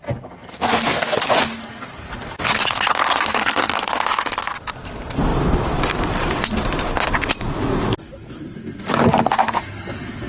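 A car tyre rolling over and crushing small objects on asphalt: a run of crunching and cracking noises in short stretches that start and stop abruptly, with sharp snaps among them.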